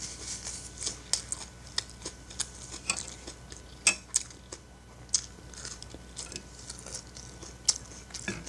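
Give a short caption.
Close-up eating sounds: chewing and mouth clicks from a person eating fried rice and fried chicken, with a metal spoon and fork clinking against ceramic plates at intervals.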